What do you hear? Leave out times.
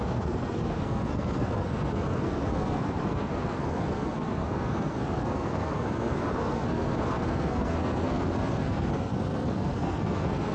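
Wind rushing over the microphone of a BMW R1200GS Adventure motorcycle ridden at about 90 to 125 km/h, with its boxer-twin engine running steadily underneath.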